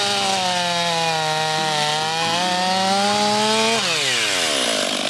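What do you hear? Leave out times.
Stihl MS 500i fuel-injected two-stroke chainsaw cutting through a log at full throttle, its engine note sagging under load and recovering.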